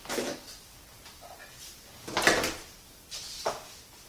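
Three knocks and clunks from a toaster being handled, the loudest about two seconds in.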